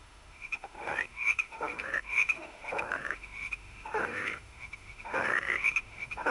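A frog croaking repeatedly, about one croak a second, with a thin steady high-pitched tone behind the croaks.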